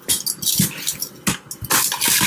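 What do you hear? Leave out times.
Metal kitchen tongs turning raw chicken drumsticks in an oily spice marinade in a bowl: irregular wet squelches and clicks of the tongs against the meat and bowl.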